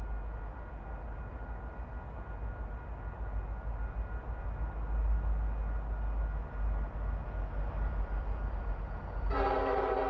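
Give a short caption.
Norfolk Southern freight train approaching and passing. The diesel locomotive rumble builds steadily.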